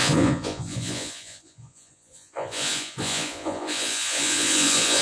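Power drill at work on modular cabinet fittings. It runs in short choppy spurts at first, stops for about a second, then runs steadily with a faint high whine until near the end.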